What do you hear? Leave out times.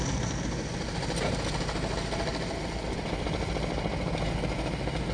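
Engine of heavy construction machinery running steadily with a low drone, with small knocks and clicks now and then.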